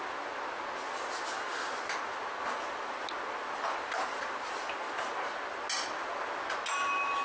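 Steel ladle stirring boiling carrot kheer in a stainless steel saucepan, with scattered clinks and scrapes against the pot over a steady hiss. About six seconds in, a sharper knock; near the end the ladle clinks against the pot, which rings on briefly.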